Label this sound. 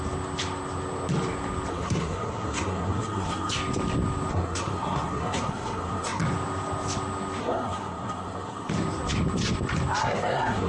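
ball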